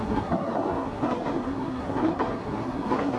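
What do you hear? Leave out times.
Hanshin Railway electric train running steadily along the line, a continuous rumble with the wheels clacking over rail joints.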